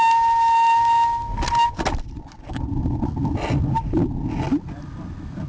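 Air noise picked up by a high-power rocket's on-board camera in flight. First comes a loud, steady high whistle, then a couple of sharp cracks about one and a half seconds in as the parachute deploys, then heavy wind buffeting with scattered clicks and rattles as the rocket hangs under its open chute, cut off abruptly near the end.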